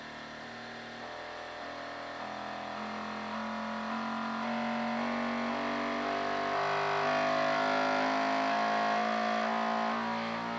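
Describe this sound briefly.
Bambu Lab X1 Carbon 3D printer running the mechanical XY sweep of its calibration.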